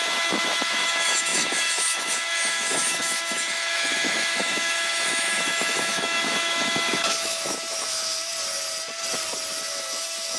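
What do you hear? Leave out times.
Jointer running, its spinning cutter head giving a steady whine while a pallet board is fed across it pass after pass, each pass a rough shaving noise that briefly lets up between passes.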